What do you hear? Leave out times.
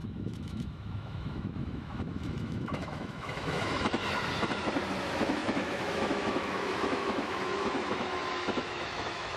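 JR 211 series electric multiple unit running past: a low wheel-on-rail rumble builds as it approaches.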